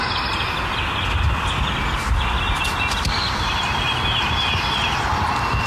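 Birds chirping in repeated short trills over a low, uneven rumble, with a single sharp click about three seconds in.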